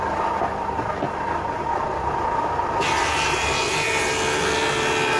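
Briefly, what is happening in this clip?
Old imported table saw running with its blade spinning free, a steady motor hum.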